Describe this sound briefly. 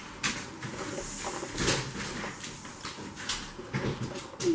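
Diced pieces tipped and pushed off a flexible plastic cutting mat into a salad bowl: a run of light taps and clicks as they drop and the mat knocks.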